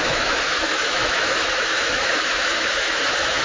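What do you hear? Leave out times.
Creek water flowing, a steady rushing sound.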